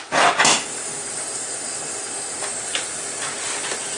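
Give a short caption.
Glassworking torch flames hissing steadily at a glass lathe.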